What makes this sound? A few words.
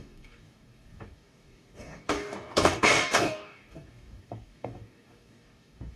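tap water, dishes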